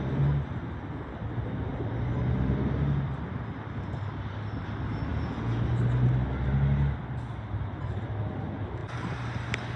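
Road traffic: cars driving past on a city street, their engines and tyres swelling a few times as vehicles go by.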